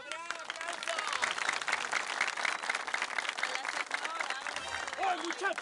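Studio audience applauding, many hands clapping at once, with a voice calling out at the start and again near the end.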